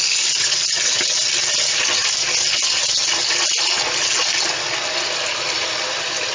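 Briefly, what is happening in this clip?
Tap water running into a plastic basin of grated young papaya, rinsing off the salt it was kneaded with.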